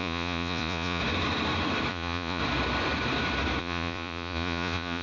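Steady running noise inside a transit vehicle, heard at the operator's console: a low hum with faint high whines. It cuts off suddenly at the very end.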